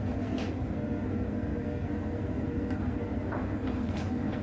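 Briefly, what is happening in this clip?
Steady low hum of lab equipment, with a few faint clicks and taps scattered through as beakers and hotplate stirrers are handled on the bench.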